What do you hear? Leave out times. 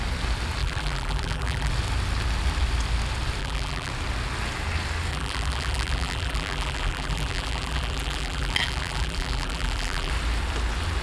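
Tomato sauce and fried milkfish pieces sizzling in a frying pan, a steady rain-like hiss over a low steady hum, with a few light clicks.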